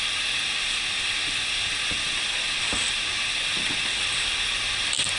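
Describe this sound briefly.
A steady hiss of background noise, with a few faint soft knocks and rustles as a bra is handled on a table.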